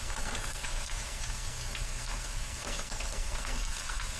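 Shrimp tempura deep-frying in a pot of hot oil: a steady crackling sizzle with many scattered pops.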